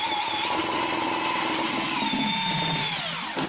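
Cordless drill spinning a homemade ABS-pipe spray can shaker loaded with a drink, its motor giving a steady whine. Near the end the whine drops in pitch and winds down, followed by a sharp click.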